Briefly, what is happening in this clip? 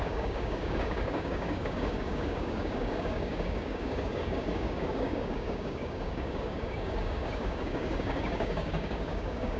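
BNSF westbound manifest freight train's tank cars and boxcars rolling past: a steady, loud rumble of steel wheels on the rails.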